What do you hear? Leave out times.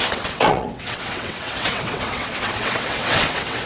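Clear plastic bags of foam packing material rustling and crinkling in irregular bursts as they are poked and shifted with a long-handled garden fork.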